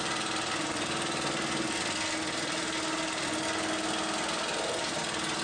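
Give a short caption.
HighTex MLK600 programmable bar-tacking sewing machine running its automatic sewing cycle, stitching a box W pattern through heavy strap webbing with a steady, rapid mechanical clatter.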